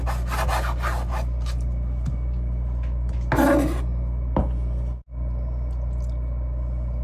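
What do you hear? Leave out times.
Raw chicken pieces being rubbed and scraped across a wooden cutting board and gathered into a stainless steel bowl.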